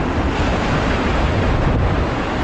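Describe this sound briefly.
Whitewater rapids rushing and splashing close around a kayak, with wind rumbling on the microphone.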